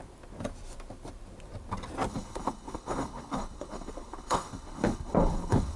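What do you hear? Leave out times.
Plastic overhead console in a Land Rover Discovery 3's roof lining being worked loose by hand.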